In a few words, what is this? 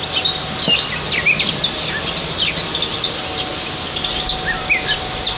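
bird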